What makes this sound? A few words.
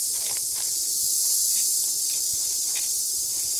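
insects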